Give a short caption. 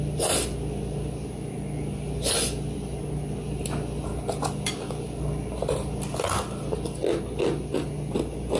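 Close-miked eating: a person biting and chewing, with irregular crunchy bites and sharp mouth clicks, a few of them much louder than the rest.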